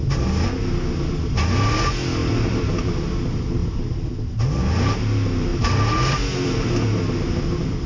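A 2005 Chevy Trailblazer EXT's 5.3-litre LH6 V8 revved through its stock exhaust: four quick throttle blips, each rising and falling back to idle, a pair near the start and another pair about four and a half seconds in.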